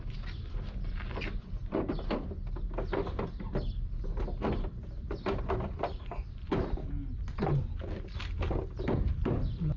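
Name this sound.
truck panel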